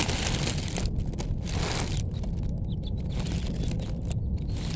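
Wind buffeting the microphone: a steady low rumble with gusts of hiss that rise and fall every second or so.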